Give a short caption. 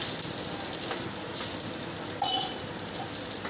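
Oil sizzling under a dosa on a hot iron tawa.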